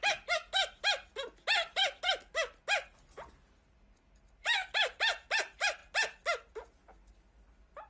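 Pomeranian puppy yapping in rapid, high-pitched yips, about three or four a second, in two strings with a pause of about a second between them and a couple more near the end.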